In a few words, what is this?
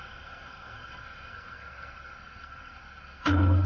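tractor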